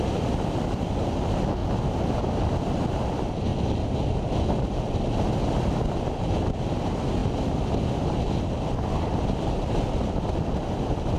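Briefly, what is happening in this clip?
Wind buffeting the microphone of a Honda VFR800X Crossrunner motorcycle cruising at a steady speed, with the bike's engine and road noise running beneath it. The noise stays steady throughout, with no revving.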